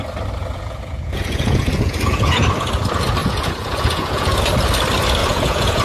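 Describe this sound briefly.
Farm tractor's diesel engine running, pulling a trolley loaded with soil.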